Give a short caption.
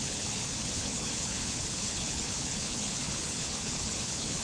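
Steady rush of water tumbling over rocks in a small cascading stream.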